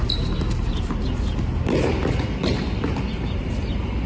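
Tennis ball struck hard with a racket on a hard court: one sharp crack about two seconds in, followed by a few fainter knocks.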